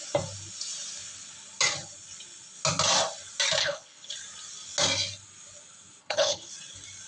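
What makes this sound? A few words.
stirring pan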